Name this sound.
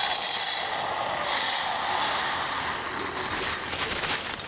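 running water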